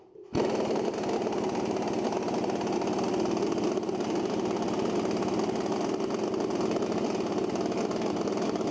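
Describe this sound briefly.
Pneumatic impact wrench hammering steadily as it unwinds the threaded rod of a coil-spring compressor, letting a compressed suspension coil spring expand.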